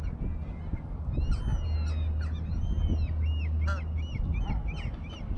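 A flock of waterfowl calling, many short arching calls overlapping one another from about half a second in, over a low steady rumble.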